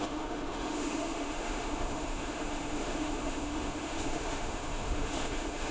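Mountain bike riding noise: wind on the microphone and tyres rolling, with a steady hum and a few light ticks.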